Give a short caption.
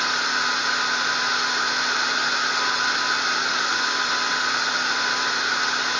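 Steady, unchanging machine hum and hiss with a constant high whine, from a motor or fan of unknown kind.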